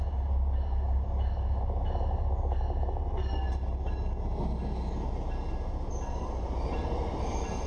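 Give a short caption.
An MBTA commuter train led by an MPI HSP46 diesel locomotive approaches and passes at speed.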